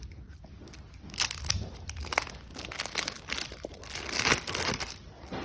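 Thin plastic wrapper of a processed cheese slice crinkling as it is peeled away from the slice by hand, in an irregular run of rustles. The rustles start about one and a half seconds in and are loudest past the middle.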